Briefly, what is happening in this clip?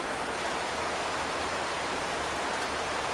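Steady rain falling on a house roof (not a metal one), heard from inside the attic underneath it: an even, unbroken hiss of drops on the roofing.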